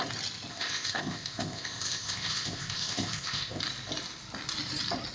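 Chopped onion and green garlic sizzling in hot oil in a non-stick frying pan while a spatula stirs and scrapes through them. The sound stops abruptly near the end.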